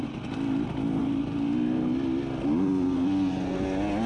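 Husqvarna TE300i single-cylinder two-stroke enduro bike running under way at a fairly steady pitch, with a short rise in revs about three seconds in.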